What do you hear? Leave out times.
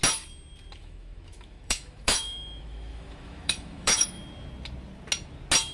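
Hammer blows on a steel punch held against the shaft of an oil-less compressor's electric motor, driving the shaft out through its bearing in the aluminium housing.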